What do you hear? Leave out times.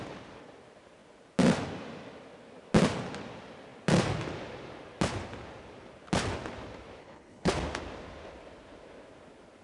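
Aerial firework shells bursting overhead.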